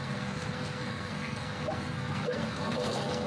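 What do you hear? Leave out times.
Aquarium airstone bubbling: a steady stream of air bubbles rising through the tank water, with scattered small pops and clicks over a low steady hum.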